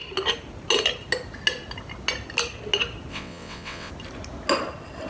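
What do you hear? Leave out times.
Metal spoon clinking against a glass yogurt jar and a ceramic bowl as yogurt is scooped out and stirred into muesli: about a dozen sharp, irregular clinks with a short ring.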